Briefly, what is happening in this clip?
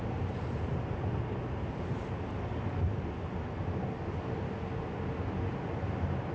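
Steady road and engine noise inside a moving car.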